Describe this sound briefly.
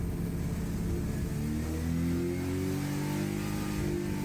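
Subaru EJ257/EJ20K hybrid flat-four engine being revved: its pitch climbs from about 4,000 rpm to near 5,800 rpm and holds high.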